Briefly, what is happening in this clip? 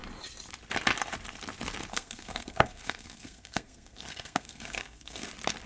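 Gym chalk blocks crushed and crumbled between the fingers into loose chalk powder: a dense, irregular crunching with frequent sharp cracks as pieces snap apart.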